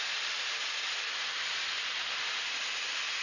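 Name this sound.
steam locomotive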